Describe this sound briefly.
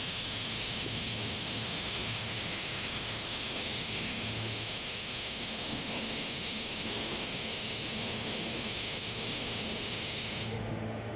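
Gravity-feed paint spray gun hissing steadily as it lays clear coat on a bumper.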